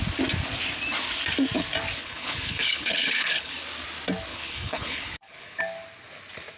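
Long metal ladle stirring and scraping frying onion-tomato masala with ginger-garlic paste around a large aluminium pot, with clinks of metal on the pot and sizzling from the oil. The sound drops off abruptly about five seconds in, leaving a few faint clicks.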